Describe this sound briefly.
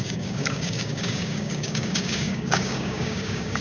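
Dry grey clay powder crumbling and pouring from hands into a tub, with a few faint gritty ticks of falling crumbs, over a steady low rumble.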